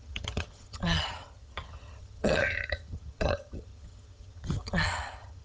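A woman burping about four times in a row from air swallowed while chugging bottled water, with a short thump just before the last burp.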